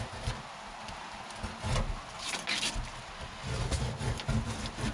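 Sanding disc and drill backing pad being handled on a workbench: irregular knocks and bumps, with a couple of short scraping, rasping sounds about two and a half seconds in.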